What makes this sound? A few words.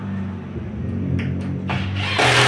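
drill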